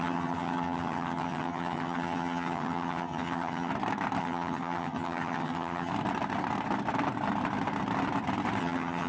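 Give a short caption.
Supercharged nitromethane-burning V8 of a front-engine dragster idling steadily in a loud cackle.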